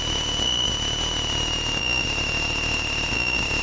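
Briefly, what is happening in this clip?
Cessna 162 cockpit audio as heard through the intercom.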